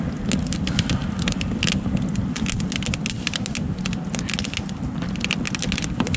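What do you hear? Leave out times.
Wood campfire with split logs burning: continuous irregular crackling with frequent sharp pops, over a low steady rumble.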